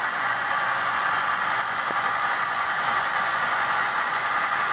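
Model diesel locomotives running on the layout's track: a steady rushing whir of motors and wheels on rail, with no engine note standing out.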